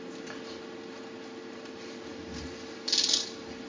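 Handling noise in a meeting room with a steady hum: a soft low thump about two and a half seconds in, then a short bright rustle just after three seconds, as presentation materials are set down on a table.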